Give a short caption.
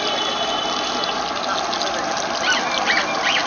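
Hot oil sizzling steadily as batter fritters deep-fry in a wide pan and are stirred with a metal spatula.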